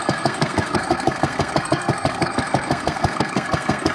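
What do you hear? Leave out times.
1945 Lister D single-cylinder petrol stationary engine running steadily with an even, rapid firing beat, driving its dynamo to light vintage lamps.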